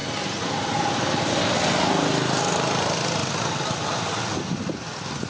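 A motor vehicle passing. The engine and road noise swell about half a second in, hold, and fade near the end.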